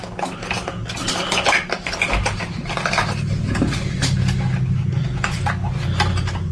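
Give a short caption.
Fingers working open a small plastic package of fishing lures: a run of irregular sharp plastic clicks and crackles.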